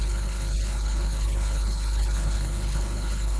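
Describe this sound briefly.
Steady electrical mains hum and buzz with many even overtones, unchanging throughout, strongest in the low bass.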